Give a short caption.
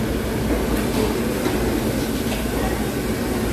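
Restaurant dining-room din: indistinct background voices over a steady low hum.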